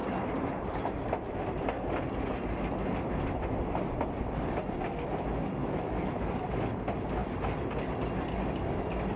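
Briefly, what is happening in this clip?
Narrow-gauge passenger carriage running along the track, heard from on board: a steady rumble of wheels on rails broken by frequent sharp clicks of the rail joints.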